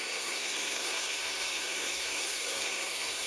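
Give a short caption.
DeWalt sliding miter saw cutting wood.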